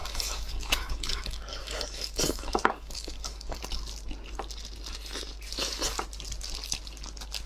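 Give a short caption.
Close-miked eating of kiln-roasted chicken: biting and chewing, with the meat pulled apart by gloved hands, making a dense run of small clicks and smacks.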